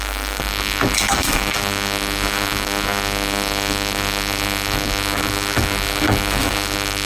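Small metal clicks and scrapes of a screw and nut being worked loose on a valve radio's metal chassis, with a quick cluster of clicks about half a second in and a few single clicks later, over a steady mains hum.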